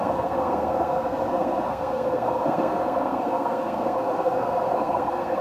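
Steady hum of road traffic in the background, picked up by a camera's built-in microphone through a foam-and-fur windscreen.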